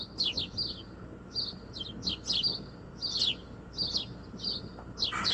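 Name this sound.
pencil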